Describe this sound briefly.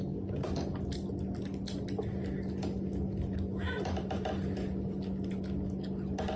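Close-up chewing and wet mouth smacks of a person eating soft pounded yam and black soup.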